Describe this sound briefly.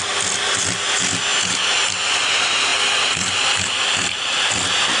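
Vacuum cleaner running steadily with its nozzle held against a cat's fur and face. The suction noise wavers unevenly as the nozzle shifts against the fur.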